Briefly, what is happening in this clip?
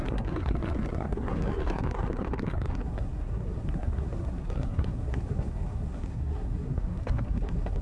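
Loud wind buffeting the microphone on a moving motorbike, with the bike's running and road noise beneath.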